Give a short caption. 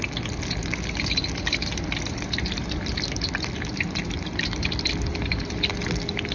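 Hot oil deep-frying hush puppies: a steady, dense sizzle and crackle.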